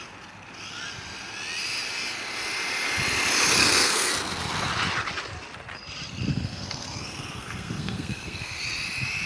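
Traxxas Stampede RC monster truck's 3660 brushless electric motor whining as the truck speeds along the pavement, the pitch rising and falling with the throttle. The whine and tyre noise swell as it passes close, loudest about three and a half seconds in.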